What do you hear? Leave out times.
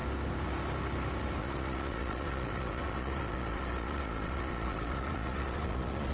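Motorcycle engine running steadily while riding, with wind and road noise on the microphone.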